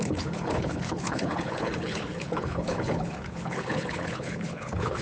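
A kitchen knife scraping and cutting a fish on a plastic cutting board, in a run of short irregular scrapes and knocks, while preparing it for sashimi. Under it runs the steady low hum of the boat's engine.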